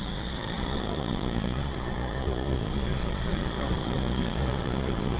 refrath, vürfelser kaule, bahnschranke
signalhorn für streckenarbeiter mittags, schliessen der bahnschranken, einfahrt der bagn, öfnnen der bahnschranken, verkehr
soundmap nrw - social ambiences - sound in public spaces - in & outdoor nearfield recordings